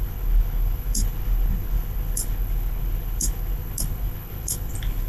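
Five faint, sharp computer clicks about a second apart over near silence, made while dragging sliders in an editing program.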